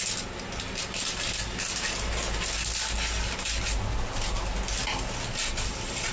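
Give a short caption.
Scissors snipping through baking paper, trimming it around a tray, with the paper crinkling and rustling at each cut.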